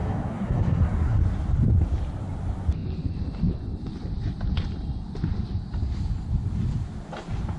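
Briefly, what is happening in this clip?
Wind buffeting the camera microphone in uneven gusts, with footsteps on the concrete.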